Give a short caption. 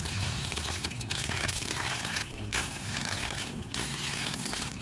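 Garden hose stream splashing steadily.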